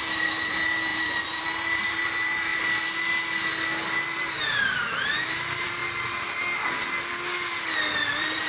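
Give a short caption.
Electric rotary car polisher working compound on car paint.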